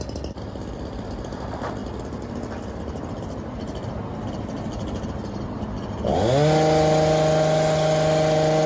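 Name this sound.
hedge trimmer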